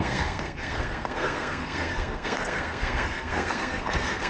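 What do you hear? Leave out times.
Mountain bike climbing a steep trail on loose, dry dirt: steady tyre and wind noise on the action-camera microphone, with scattered clicks and rattles.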